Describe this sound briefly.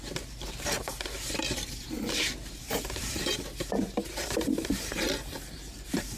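A long thin wooden rolling pin rolling and knocking against a round wooden board as flatbread dough is rolled out thin, with irregular taps and a few sharper clacks.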